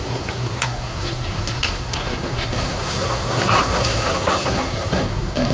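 Light clinks and rattles, with a couple of sharp clicks, from a barrel grill mounted on a mobility scooter as it is moved, over a faint steady low hum.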